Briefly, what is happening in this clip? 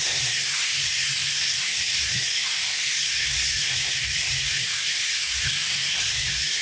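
Grated carrots sizzling steadily in hot ghee in a kadhai as they start to roast, with soft handling noises as hands push the last shreds off a steel plate into the pan.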